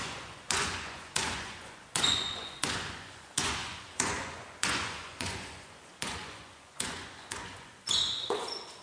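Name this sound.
basketball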